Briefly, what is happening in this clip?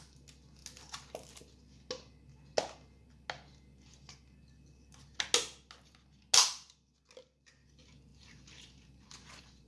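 Irregular crunching and crinkling as a plastic spoon stirs and scrapes through shaved ice in a plastic cup of halo-halo.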